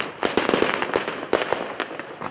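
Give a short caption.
Aerial fireworks going off in a dense, continuous barrage of rapid bangs and crackling, swelling louder in several stretches.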